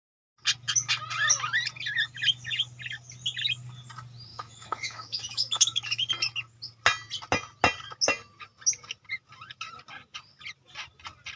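Budgerigars chirping and warbling in quick, varied calls. From about six and a half seconds in, a run of sharp clicks and clinks joins the chirping.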